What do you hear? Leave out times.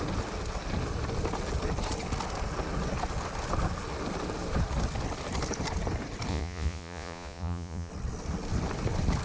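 Hardtail mountain bike riding fast down a rocky dirt trail: wind buffets the microphone throughout, over the crunch of tyres on gravel and the rattle of the bike over bumps.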